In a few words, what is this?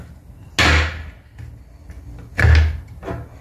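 drill parts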